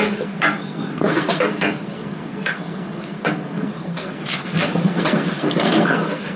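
Light, irregular metal clicks and taps from steel parts of a milling machine's knee-elevation shaft being handled and turned by hand, a cluster near the start and another about two thirds through.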